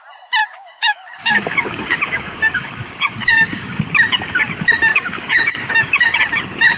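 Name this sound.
coot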